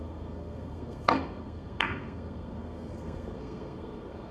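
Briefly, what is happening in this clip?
Three sharp clicks of carom billiard balls.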